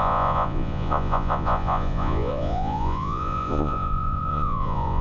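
Fire engine's horn ending a held blast, then a quick run of about five short blasts, then its siren winding up into a steady high wail that dips briefly near the end and climbs back.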